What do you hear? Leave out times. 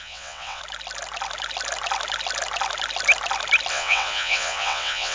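Small bird chirping a few short rising notes with a held whistle.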